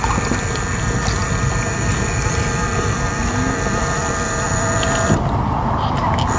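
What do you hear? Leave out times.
A steady buzzing hum made of several held pitches.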